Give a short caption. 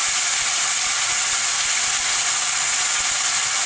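Manchurian sauce sizzling steadily in hot oil with browned garlic in a kadhai, stirred with a steel spoon.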